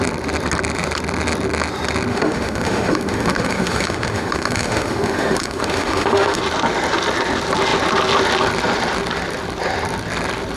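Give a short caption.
Bicycle tyres rolling on a paved road, with steady tyre and wind rush and a steady hum. Scattered sharp clicks come from bumps in the road.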